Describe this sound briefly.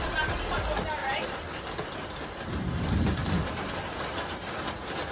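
Knife blade scraping the scales off a blanched iguana's skin on cardboard: a dense, rapid rasping of many short strokes.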